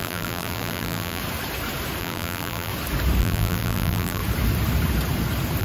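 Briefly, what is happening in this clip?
Steady rain falling through pine trees.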